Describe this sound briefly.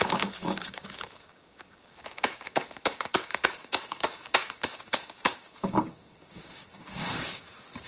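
Tarot cards being handled and turned over on a table: an uneven run of light clicks, taps and rustles with short pauses between them.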